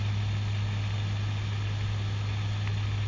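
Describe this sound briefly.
Twin Garrett TPE331 turboprop engines and propellers of a CASA NC-212-200 Aviocar droning steadily in cruise, heard inside the cockpit.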